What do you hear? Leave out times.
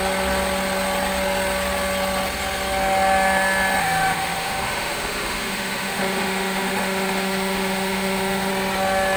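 CNC spindle turning at about 11,000 rpm, its three-flute end mill milling clear acrylic: a steady high whine with several pitched tones.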